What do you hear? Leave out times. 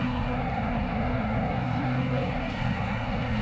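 Onboard sound of a motorcycle engine at racing speed.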